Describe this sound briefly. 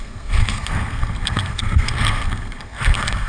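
Snowboard riding through deep powder snow: a steady rush of snow spraying over the board, broken by several dull thumps.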